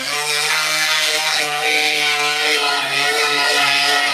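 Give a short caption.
Powered oscillating bone saw cutting through a dog's tibia for a CBLO osteotomy.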